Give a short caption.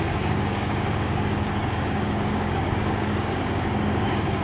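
Tractor-powered paddy thresher running steadily.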